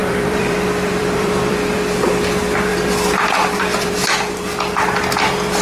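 Spoon scraping and knocking while thick, spongy cake batter is spooned into a paper panettone mould: a handful of short scrapes and taps in the second half, over a steady low hum.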